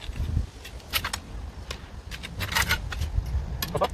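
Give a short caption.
Metal windbreak poles clinking and rattling against each other as they are sorted and handled, in a string of sharp, irregular metallic clicks, a few ringing briefly.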